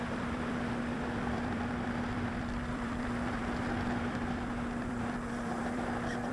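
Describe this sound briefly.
Carbon-Z Cub RC plane's electric motor and propeller heard from its onboard camera: a steady motor tone over the rush of airflow.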